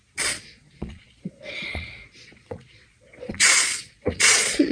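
Drinking from a Tymbark drink can: a few short sips, then two longer, airy hissing rushes near the end. These are the sound the can makes as it is tipped up and drunk from.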